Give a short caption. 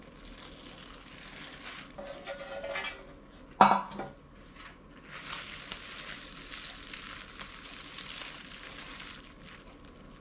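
Plastic cling wrap rustling and crinkling as it is peeled off a chilled cake.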